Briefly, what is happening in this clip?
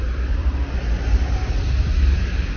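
Steady, loud low rumble of outdoor city street noise, with traffic and wind on the microphone.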